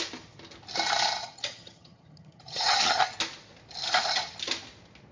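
Manual chain hoist being worked by hand to lower a diesel engine block. Its chain rattles and clinks in three short bursts, about one to two seconds apart.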